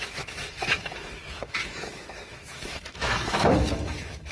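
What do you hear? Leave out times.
Gritty scraping and rubbing of a metal multitool blade working in dirt and gravel against a rough ledge, with irregular knocks and clicks throughout.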